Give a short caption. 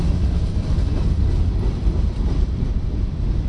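Loaded covered hopper cars of a freight train rolling past slowly, at around 15 mph: a steady rumble of steel wheels on the rails.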